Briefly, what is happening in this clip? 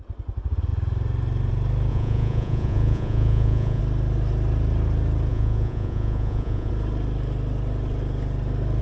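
Motorbike engine running steadily while riding a dirt forest trail, with a heavy low rumble.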